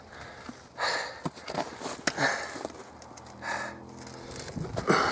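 A man breathing hard from the exertion of climbing a steep slope under a heavy pack: about four loud breaths, roughly one every second and a half, with a short voiced groan near three and a half seconds in and a few light clicks.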